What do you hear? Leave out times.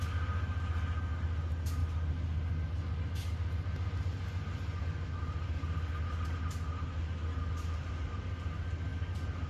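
GE AC44i diesel-electric locomotives running under power close by, a deep steady engine drone with a steady high whine above it. Sharp clicks come here and there as the wheels cross rail joints, and the sound eases slightly as the consist moves on.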